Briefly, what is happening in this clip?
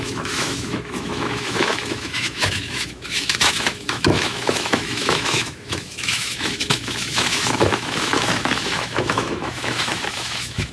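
Hands crushing and crumbling reformed gym-chalk blocks into loose powder: a steady crunching and crackling, with a few sharper snaps as pieces break.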